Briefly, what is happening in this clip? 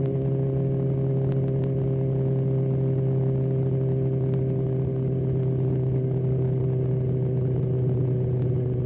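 BMW S1000XR's inline-four engine running at a steady, moderate speed while the motorcycle cruises.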